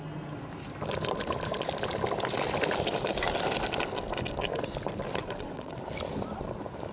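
Chopped green beans tipped from a bowl into a pot of simmering meat gravy, starting about a second in: a dense pattering of beans landing in the hot liquid, easing off after a few seconds.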